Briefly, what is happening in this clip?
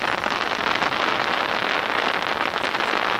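Aerial firework shell crackling.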